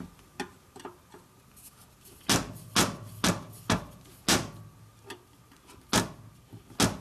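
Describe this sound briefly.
Screwdriver turning the bearing-retainer screws into a Harley-Davidson WLA star hub, metal on metal.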